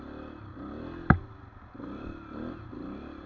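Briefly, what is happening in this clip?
Dirt bike engine revving up and down while riding.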